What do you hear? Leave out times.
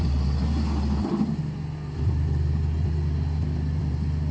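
Stand-on mini track loader's engine running steadily as the machine drives on its tracks.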